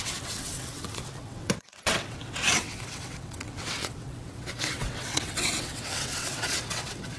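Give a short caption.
Cardboard box being opened by gloved hands: flaps and sleeve scraping and rubbing, with small taps and clicks.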